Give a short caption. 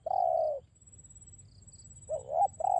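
Spotted dove cooing.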